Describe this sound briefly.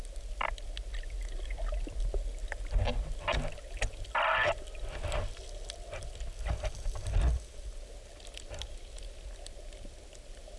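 Underwater ambience heard through a camera's housing: a steady low rumble of moving water with scattered clicks, knocks and short bursts of noise.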